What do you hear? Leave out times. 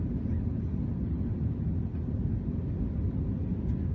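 Airbus A321-200 cabin noise during the climb after take-off: the steady, low roar of engines and rushing air heard from a window seat over the wing.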